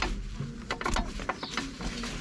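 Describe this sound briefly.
Hand tool knocking and clicking against metal down in a car's engine bay by the gearbox.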